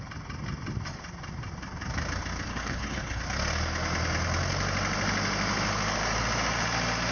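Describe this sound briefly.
Diesel engine of a Fendt Farmer 105SA tractor running as it drives off and comes back.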